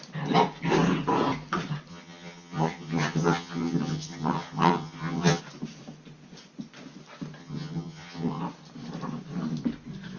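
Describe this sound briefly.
Two 10-week-old Belgian Malinois puppies play-growling and yipping in short, irregular bursts.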